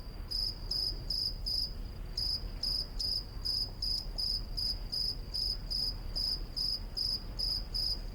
Patmos, Vagia, Griechenland - Nachtsimmung 03, Grillen